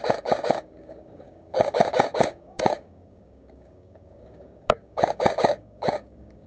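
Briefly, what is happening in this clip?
Airsoft rifle firing on full auto in short bursts of rapid shots, about eight bursts.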